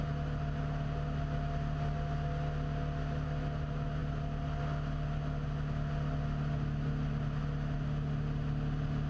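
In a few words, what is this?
aircraft engine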